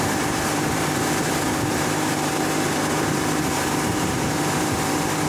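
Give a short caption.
Motorboat engine running steadily at towing speed, with wind noise on the microphone and the rush of the wake.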